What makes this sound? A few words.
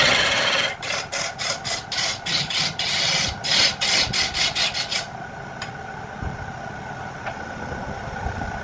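wood lathe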